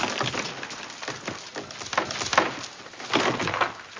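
A scuffle: a series of rattling, clattering crashes as bodies tumble through and tear at strings of beads, loudest right at the start, with more bursts about two and three and a half seconds in.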